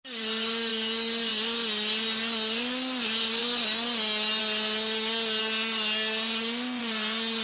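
85cc two-stroke dirt bike engine held at high revs, a steady high-pitched buzz with small rises and dips in pitch. The bike is bogging in deep mud with its rear wheel spinning. The sound cuts in a moment after the start.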